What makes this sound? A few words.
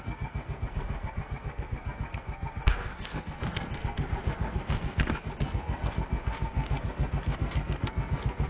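boat engine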